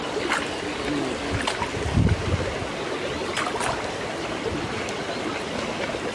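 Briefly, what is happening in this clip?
Low, steady trickle of a small stream, with scattered small splashes as a dog steps and wades through the shallow water.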